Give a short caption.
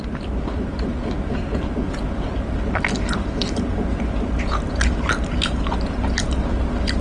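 Close-miked chewing and crunching of Cadbury Dairy Milk chocolate, with many small sharp clicks of biting and mouth sounds over a steady low hum.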